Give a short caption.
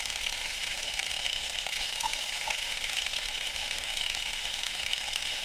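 Water running steadily from a fountain spout, a continuous splashing hiss.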